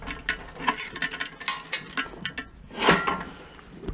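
Steel gate chain rattling and clinking against the gate's tubular bars as the gate is handled, a quick run of metallic jingles and clicks, with a louder clank about three seconds in.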